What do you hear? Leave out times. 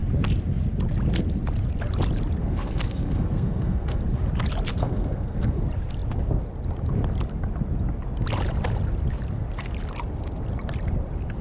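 Wind buffeting the microphone in a steady low rumble, with small waves slapping against a kayak's hull in irregular short splashes.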